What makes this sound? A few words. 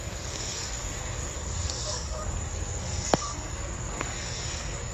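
insects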